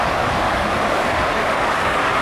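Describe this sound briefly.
Airbus A380's four Rolls-Royce Trent 900 jet engines at takeoff-climb thrust, a steady rumble and rush as the airliner climbs away.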